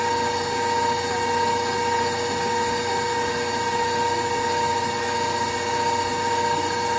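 Electric stand mixer running steadily, its wire whisk beating cookie batter in a stainless steel bowl: an even motor whine that holds one pitch throughout.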